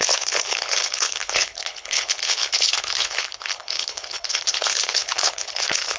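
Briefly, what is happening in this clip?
Clear plastic bags crinkling and rustling as they are handled, a dense run of quick crackles throughout.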